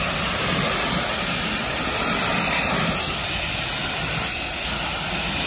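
Pressure-washer wand downstreaming soft-wash solution onto vinyl siding: a steady spray hiss with a low machine drone from the pressure washer beneath it.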